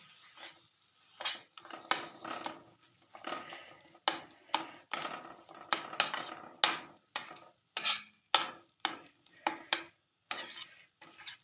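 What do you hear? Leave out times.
A slotted spatula scraping and tapping against a frying pan as thick date paste is stirred and mashed with butter, in irregular runs of strokes with short pauses.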